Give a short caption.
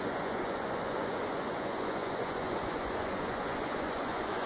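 Glacier-fed mountain stream cascading over boulders: a steady, fairly loud rush of white water.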